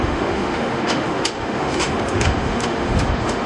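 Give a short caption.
Light clicks and taps of a 3D-printed PLA plastic hood being pressed down and locked onto an RC model tractor.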